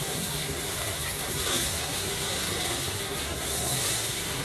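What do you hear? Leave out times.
A thick block of beef sizzling on a grill grate over hot charcoal, with scattered crackles and pops over a steady dense hiss.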